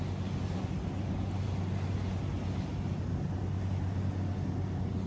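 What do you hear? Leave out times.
A lobster boat's engine running steadily underway, a deep constant drone, over the rushing wash of water along the hull and wake.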